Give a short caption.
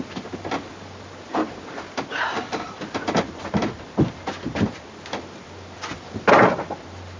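Old weathered wooden floorboards being pried up and handled: scattered wooden knocks, creaks and clatter.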